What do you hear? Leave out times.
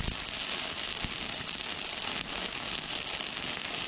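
Flux-core arc welding: the arc of a Harbor Freight Titanium 125 flux welder crackling steadily while a slow bead is run along a seam.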